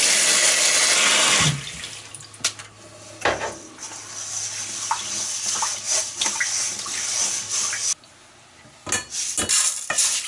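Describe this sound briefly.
Rice being rinsed in a stainless steel mesh sieve in a bowl of water in a kitchen sink: water sloshing and splashing.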